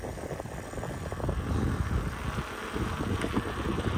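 Wind buffeting the microphone of a moving bicycle ride, a steady rushing rumble that swells and dips irregularly.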